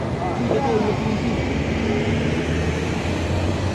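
Toyota HiAce minibus driving past close by on a rough dirt road, its engine running steadily under the noise of tyres on loose gravel.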